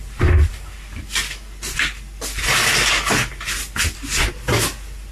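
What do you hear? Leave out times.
Kitchen clatter from things being handled off-camera: a series of knocks and clicks.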